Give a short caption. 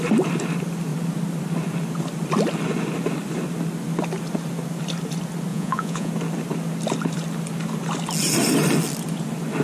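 Close handling noise: irregular rustling and scraping as the spinning rod and reel are handled and tussock grass brushes near the microphone.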